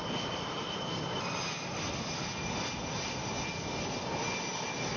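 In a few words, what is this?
jet engine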